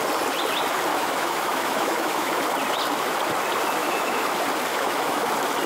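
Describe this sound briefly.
Small creek running steadily over rocks in a shallow riffle, an even rushing of water.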